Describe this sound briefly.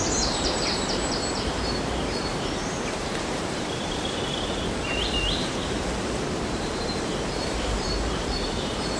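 Outdoor garden ambience: several small songbirds chirping and singing short fast trills over a steady low background noise.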